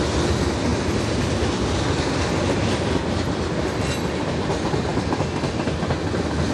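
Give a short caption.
Freight cars of a mixed freight train rolling past steadily, with the wheels running over the rails and a faint wheel squeal at times.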